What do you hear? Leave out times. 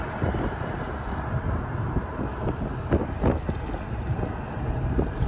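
Wind buffeting the microphone in irregular gusts over a low rumble, as from a moving vehicle.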